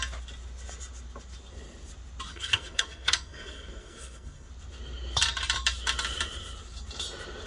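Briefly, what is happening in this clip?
Hands handling the torchiere lamp head's hardware and cord.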